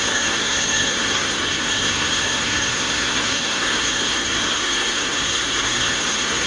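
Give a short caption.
Radio-controlled helicopter's motor and rotors running, heard from a camera mounted on the helicopter itself: a constant whine of several steady tones.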